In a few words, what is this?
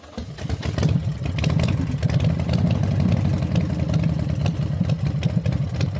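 engine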